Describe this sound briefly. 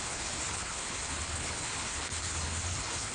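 Steady rushing of running water from a stream.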